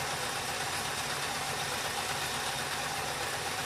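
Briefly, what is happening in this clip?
High-speed wire harness braiding machine running, its spinning bobbin carriers making a loud, steady mechanical din.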